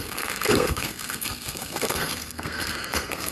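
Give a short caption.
Plastic shrink-wrap being picked at, torn and peeled off a SteelBook disc case, making irregular crinkling and crackling with small clicks.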